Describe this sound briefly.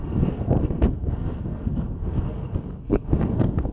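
Wind buffeting the microphone in a loud, steady rumble, with irregular footsteps knocking on a concrete paver path as the walker goes downhill.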